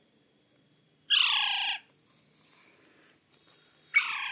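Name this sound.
parrot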